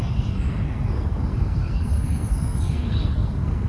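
Outdoor woodland ambience: a steady low background rumble with faint bird chirps, one a brief high thin note about two seconds in.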